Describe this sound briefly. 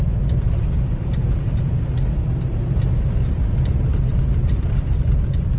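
Semi truck's engine and road noise heard from inside the cab while driving at a steady speed: an even low drone with no change in pitch.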